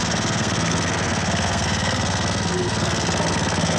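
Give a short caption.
Simplicity Regent riding mower's swapped-in engine running steadily with an even, rapid beat while the tractor is driven.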